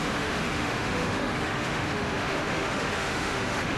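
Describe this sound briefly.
Wind rush and the electric motor and propeller of an Apprentice S15e RC trainer plane in flight, heard through the plane's own onboard camera microphone: a very loud, steady, unbroken roar with a faint hum under it.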